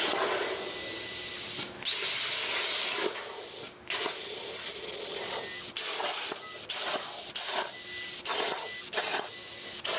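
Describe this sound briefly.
CNC plasma cutter hissing as its torch cuts a thin metal sheet. It starts and stops in a quick string of short cuts.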